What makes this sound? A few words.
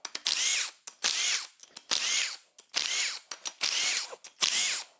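power drill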